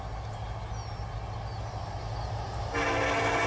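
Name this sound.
train horn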